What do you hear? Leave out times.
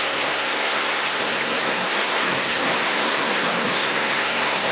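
Steady rain falling on dense foliage, an even hiss of drops.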